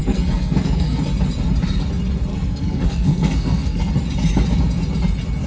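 Freight train of boxcars and covered hoppers rolling steadily past, a continuous low rumble with a few wheel clicks over the rail joints, heard from inside a car.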